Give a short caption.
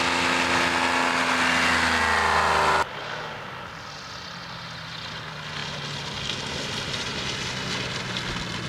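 Ultralight trike's engine and propeller running.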